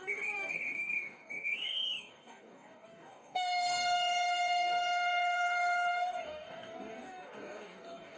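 Horn of an approaching Vande Bharat Express train: one long, steady blast of nearly three seconds that starts abruptly about three and a half seconds in. Before it come high shouts or whistles from people on the platforms, and crowd voices follow as it fades.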